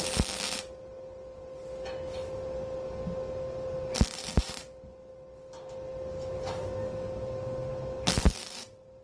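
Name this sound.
welder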